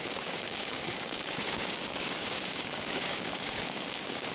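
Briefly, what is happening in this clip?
Heavy rain falling steadily, a dense, even hiss of drops that does not let up.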